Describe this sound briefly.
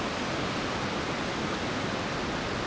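Steady rush of a shallow, rocky river running over stones and riffles.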